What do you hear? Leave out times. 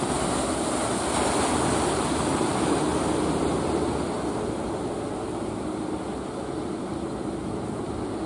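Inboard engines of wooden fishing boats running steadily under the noise of breaking surf.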